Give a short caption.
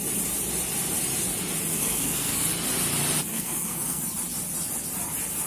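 Steady outdoor background noise: a low, wavering rumble like distant traffic under a constant high hiss.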